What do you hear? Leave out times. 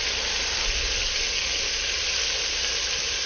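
Hot oil sizzling steadily in a deep pot where strips of beef are being browned: an even, continuous frying hiss.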